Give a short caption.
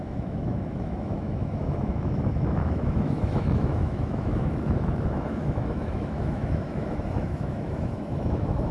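Turboprop engines of a line of taxiing C-130 Hercules transports running steadily, the lead aircraft a C-130J with six-bladed propellers.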